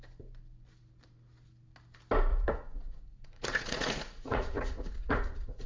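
Hands handling small objects on a table: rustling and crinkling with a few knocks and clicks, the loudest burst about four seconds in.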